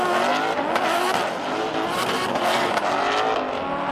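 Two drift cars running in tandem, their engines held at high revs with the pitch rising and falling as the drivers work the throttle, over the hiss of spinning, sliding tyres.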